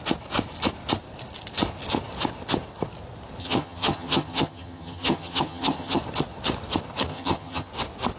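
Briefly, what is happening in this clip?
A cleaver chopping spring onions on a wooden cutting board.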